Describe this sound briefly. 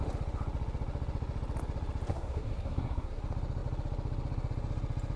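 TVS Apache RR310's single-cylinder engine running steadily while the bike rides over a rough dirt track. A few short clicks and knocks come from the bike over the stones.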